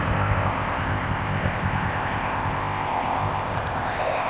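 Boeing 737-800's twin CFM56 turbofan engines at takeoff thrust, a steady, loud jet rumble heard from behind as the airliner rolls down the runway.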